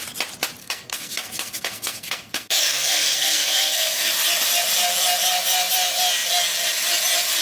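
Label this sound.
angle grinder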